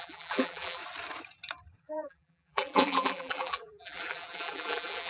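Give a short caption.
Crisp fried potato chips rustling and crackling as handfuls are scooped from an aluminium pot and dropped onto an aluminium plate, in several bursts with short pauses between.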